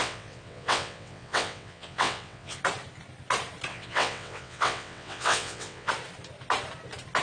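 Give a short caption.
A hand tool cutting into a tree branch.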